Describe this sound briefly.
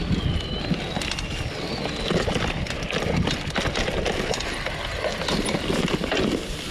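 Gravel bike rolling over a rough, grassy dirt track: a steady rumble of the tyres with frequent irregular clicks and rattles as the bike jolts over bumps.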